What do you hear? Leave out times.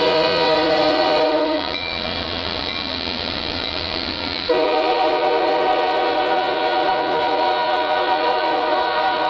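Union Pacific freight locomotive's air horn sounding a series of long and short blasts for a grade crossing.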